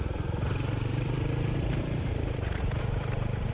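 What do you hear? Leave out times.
Royal Enfield Hunter 350's single-cylinder engine running steadily under way, heard from on board the motorcycle.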